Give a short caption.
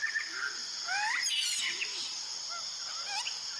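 Outdoor insect chorus.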